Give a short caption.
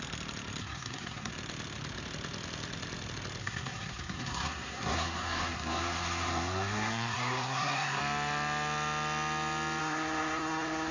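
Oshima VX330 brush cutter's two-stroke petrol engine running, first at a low steady speed.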